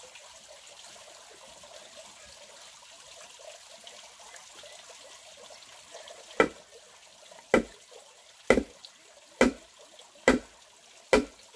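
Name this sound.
wood striking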